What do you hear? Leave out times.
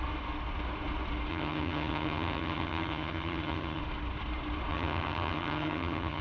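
Motorcycle running on the road, engine and rushing air together.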